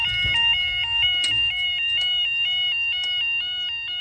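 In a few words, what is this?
level crossing alarm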